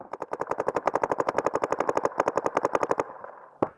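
Paintball marker firing in rapid strings, about a dozen shots a second for about three seconds with a brief break in the middle, then two single shots near the end.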